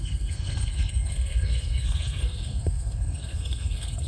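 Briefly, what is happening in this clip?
Outdoor ambience with a steady low rumble on the microphone, scattered rustles and clicks from handling over dry leaf litter, and faint bird chirps.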